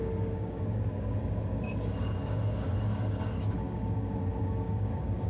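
Laser cutter running as it cuts fabric: a steady low machine hum, with a faint high whine for a second or so in the middle.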